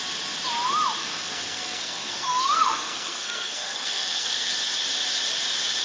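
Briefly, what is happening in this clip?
Asian barred owlet calling.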